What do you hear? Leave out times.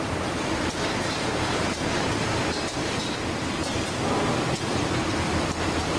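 Mutton karahi sizzling in steel woks over gas burners, with metal tongs and ladles clinking and scraping against the woks as the meat is stirred.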